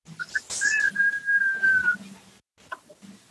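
A high, steady whistle-like tone lasting just over a second and dipping slightly in pitch at its end, after two brief shorter peeps. A few faint clicks follow.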